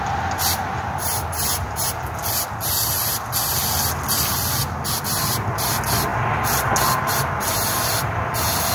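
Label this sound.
aerosol spray can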